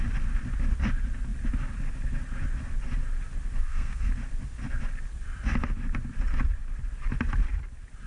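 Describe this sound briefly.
Mountain bike descending a rough, rocky dirt trail: wind rushes over the microphone with a low rumble, broken by frequent sharp rattles and knocks from the bike over the bumpy ground.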